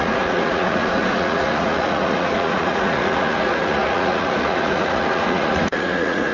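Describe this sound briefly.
Steady whirring hum and hiss of a gaming PC's cooling fans.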